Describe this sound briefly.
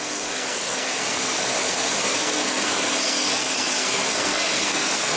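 Rotary sublimation heat press running in a workshop.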